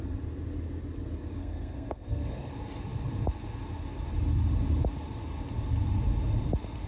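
Cabin noise of a BMW E39 on the move: a steady low rumble from the engine and the road. Several short, sharp knocks come through it.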